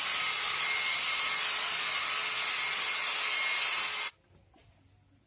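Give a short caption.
Corded electric drill with a paddle mixer running steadily in a bucket of travertine plaster, a constant motor whine over the churning of the mix.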